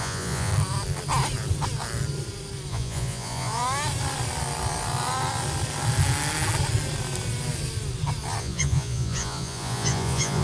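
Dirt bike engine running, its pitch rising about three and a half seconds in and then wavering, over a steady low rumbling noise, with a few short clicks near the end.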